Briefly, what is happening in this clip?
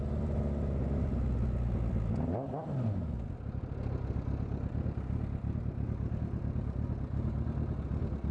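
Suzuki GSX750F's inline-four engine with an open exhaust, heard while riding.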